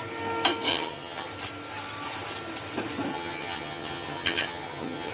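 Stuffed paratha frying in a kadai, with a spatula clinking and scraping against the pan a few times.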